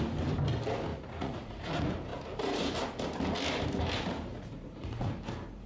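Corflute (corrugated plastic) panels of a Ceracell Handy Nuc box being opened out, folded and pushed through slots by hand: several short, uneven scrapes and rustles of plastic sliding against plastic.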